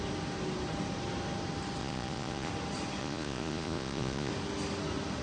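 Steady drone of carton-factory machinery running, with faint held tones and a few light clicks.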